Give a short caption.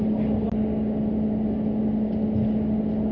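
A steady, even machine hum with a constant low tone, and a few faint knocks.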